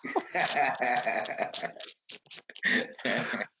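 A man laughing in breathy bursts, with a short pause about two seconds in before a further burst of laughter.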